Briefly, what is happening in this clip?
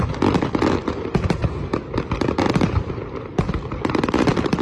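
Fireworks display: a dense barrage of aerial shells bursting, with rapid overlapping bangs and crackle.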